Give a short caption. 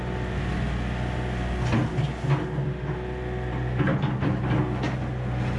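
Yanmar B37 mini excavator's diesel engine running under hydraulic load, its note dropping and picking up several times as the boom and bucket are worked. Clunks and scrapes of the steel bucket digging into dirt and stones come through.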